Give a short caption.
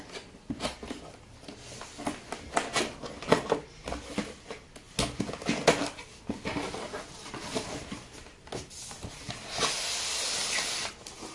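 A cardboard box being opened and its styrofoam packing slid out: irregular scraping, rubbing and knocking of cardboard and foam.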